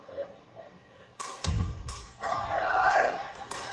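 Sepak takraw ball kicked hard three times during a serve and rally: sharp smacks about one and a half seconds in, half a second later, and near the end. A player's falling shout comes between the second and third hits.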